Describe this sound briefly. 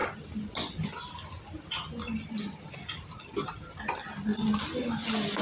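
Eating sounds: irregular clicks and taps of metal forks spearing street food in a plastic tub and on a banana leaf, with chewing.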